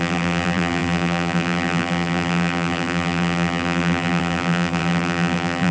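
Tractor's diesel engine running steadily under load, belt-driving a crop thresher as sheaves are fed in, the thresher's drum and pulley running with it.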